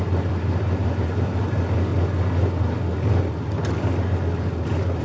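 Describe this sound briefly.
Small riding garden tractor's engine running steadily at a constant low hum as the tractor drives along.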